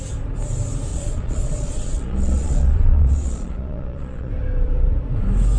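City bus running, heard from inside: a low engine rumble that swells twice with a whine rising and falling in pitch. A high hiss comes and goes in even pulses about twice a second.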